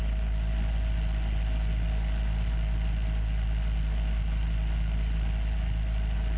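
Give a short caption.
Boat motor speeding up.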